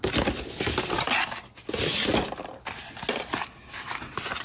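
A small cardboard blind box being handled and pulled from its case: irregular scraping, rustling and light tapping of cardboard, in several short clusters.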